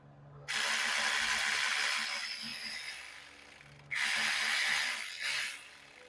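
Power tool spinning a 15 mm socket on a long extension to back out a starter bolt. It runs in three bursts: a long one that trails off, a second of about a second, and a short last one.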